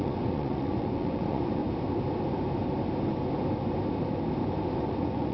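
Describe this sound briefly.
The 6.7-litre inline-six Cummins turbo-diesel of a 2011 Dodge Ram 3500 idling steadily, heard from inside the cab.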